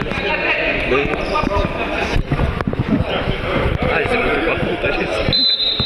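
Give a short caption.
A futsal ball thudding and bouncing on the wooden floor of a sports hall, echoing, with players' voices calling out over it.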